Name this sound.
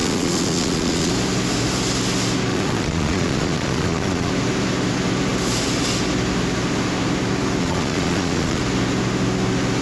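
machinery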